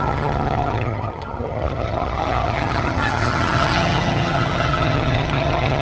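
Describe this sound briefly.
A motorcycle riding along a road: the engine runs at a steady pitch under low wind and road rumble.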